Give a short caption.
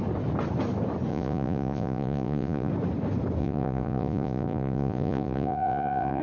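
Electric suburban local train running, heard from its open doorway: a steady rumble of wheels on rail with faint clicks over joints and points.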